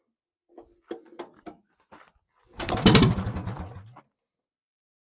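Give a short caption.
Short knocks and clatters around the 1949 Case D tractor's four-cylinder engine.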